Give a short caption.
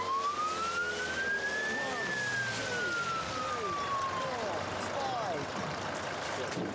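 Ambulance siren wailing as the ambulance arrives: one slow sweep that falls, rises.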